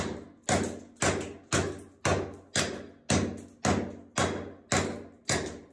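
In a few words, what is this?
hatchet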